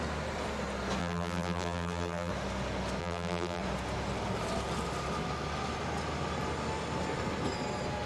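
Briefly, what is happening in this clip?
BelAZ 75710 haul truck's twin diesel engines running with a deep, steady drone over a steady hum of heavy mining machinery.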